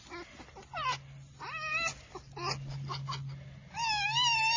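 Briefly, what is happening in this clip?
Red fox making its high-pitched playful "laugh": a string of short wavering squeals.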